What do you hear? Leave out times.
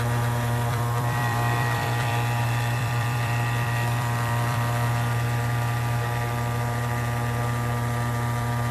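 Industrial sugar grinding machine running steadily under load, milling sugar into fine powder: a loud, even drone with a stack of steady tones.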